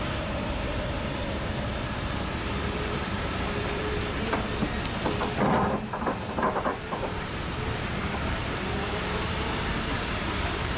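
Volvo EC350E crawler excavator working in sand, its Volvo D8M diesel engine running steadily under load with a steady hum. From about four and a half to six and a half seconds in comes a run of sharp knocks and clanks as the bucket scoops and drops sand.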